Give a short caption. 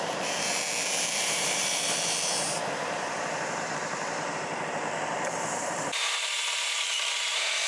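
Allwin combination belt-and-disc sander running while a small wooden block is sanded against it, a steady rasping hiss over the motor.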